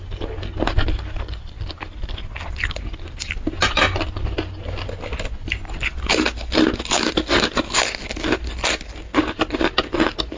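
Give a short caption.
Close-miked eating sounds: wet chewing of seafood kwetiau noodles broken by crisp crunching bites.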